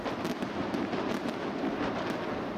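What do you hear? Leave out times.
Fireworks display going off in quick succession: a dense, continuous run of bangs and crackles with no pause.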